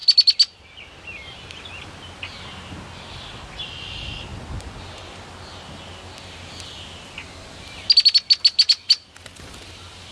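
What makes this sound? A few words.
red-winged blackbird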